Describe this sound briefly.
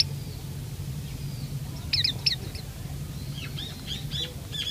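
Japanese white-eyes giving short, high, thin chirps.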